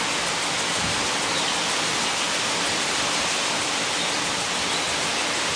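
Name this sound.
outdoor ambience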